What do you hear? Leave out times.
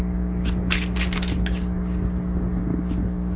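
A deck of paper playing cards being shuffled by hand, short runs of crisp card clicks and flicks, over a steady low hum.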